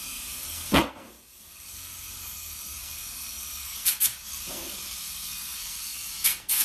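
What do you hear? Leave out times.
Compressed air hissing through a tyre inflator gauge at the valve of a Michelin XWX 185/70 VR15 tyre as its pressure is adjusted, in long stretches broken by sharp clicks.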